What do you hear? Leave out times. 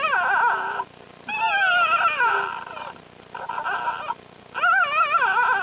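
Newborn red fox cubs whimpering in the den.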